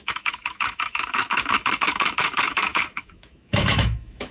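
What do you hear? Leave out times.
Fast typing on a Minivan 40% mechanical keyboard, in several bursts of rapid keystrokes separated by short pauses.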